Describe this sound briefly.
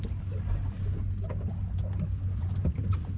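A boat's engine idling with a steady low hum. Scattered light clicks and knocks sound over it.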